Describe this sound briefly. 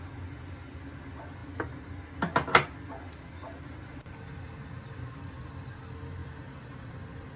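Steady low kitchen hum with a few short, light clicks and knocks from seasoning containers being handled over a bowl of boiled cabbage.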